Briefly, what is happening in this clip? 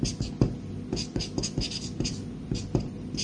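Felt-tip marker writing on a sheet of paper.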